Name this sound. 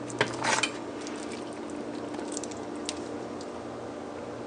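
batter frying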